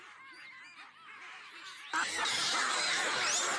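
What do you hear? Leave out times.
A busy chatter of high animal calls.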